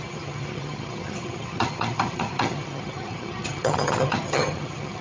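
Wooden spoon knocking against the rim of an aluminium pressure cooker while stirring a thick curry: a run of five light knocks about two seconds in, then a quicker cluster near four seconds, the last the loudest.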